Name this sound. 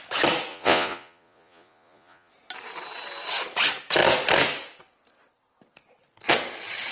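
impact driver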